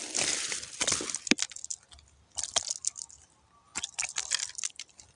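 Grass and reeds rustling and crackling as they are pushed through, in irregular bursts: a hiss of rustle at first, then scattered crackles and snaps.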